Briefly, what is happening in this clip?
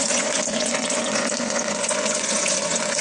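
Scattered handling clicks and rustles of cloth and plastic.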